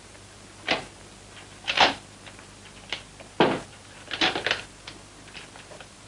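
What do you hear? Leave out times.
Bren light machine gun being reassembled by hand after field stripping: a run of sharp, irregular metallic clicks, clacks and knocks as its parts are fitted and locked together, some much louder than others.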